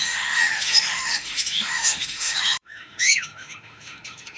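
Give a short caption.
A group of caged lovebirds chirping and squawking.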